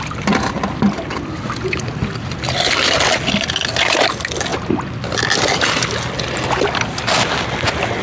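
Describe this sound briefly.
Footsteps in rubber boots through wet mud and oyster shells: uneven squelching and crunching steps.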